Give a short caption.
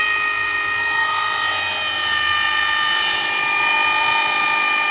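Golden Motor 5 kW 48 V brushless electric motor spinning an outboard lower unit in neutral with no load, giving a high whine.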